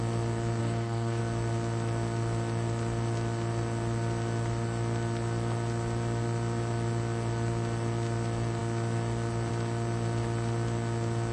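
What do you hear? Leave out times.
Steady low electrical mains hum with a stack of higher overtones, unchanging, and no other sound.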